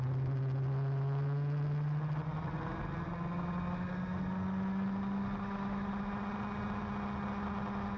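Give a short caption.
IAME X30 two-stroke kart engine running hard on track.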